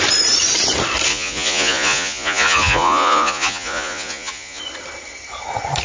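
Dry leaf litter and twigs rustling, with scattered sharp clicks and snaps, as a hand sets a string noose snare for mice at a burrow.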